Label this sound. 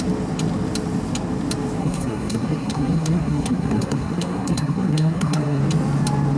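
rumble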